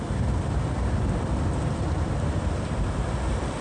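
Ocean surf breaking and washing onto a beach, a steady rushing noise, with wind rumbling on the microphone.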